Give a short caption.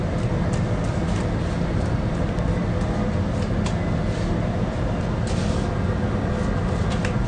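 Steady low rumble of bakery machinery.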